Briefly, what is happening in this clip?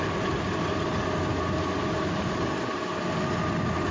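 Kubota DC93 combine harvester running steadily: a constant diesel-engine drone with a steady high whine from the machinery over it.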